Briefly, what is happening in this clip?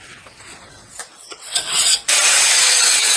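Angle grinder cutting through steel angle iron in two steady bursts.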